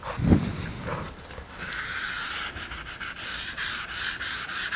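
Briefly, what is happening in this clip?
Folded 240-grit sandpaper rubbed by hand along the grout joints between floor tiles, scouring flush grout back down so the joints sit slightly recessed.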